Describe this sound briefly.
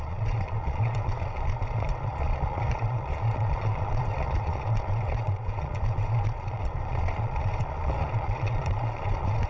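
Steady low rumble of wind and road vibration picked up by a handlebar-mounted GoPro as a bicycle rolls along a concrete sidewalk, with many small scattered clicks and rattles throughout.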